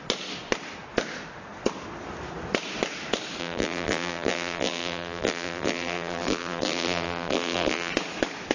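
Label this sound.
balloon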